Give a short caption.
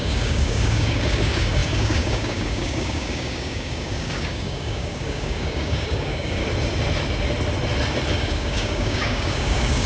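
Freight train passing.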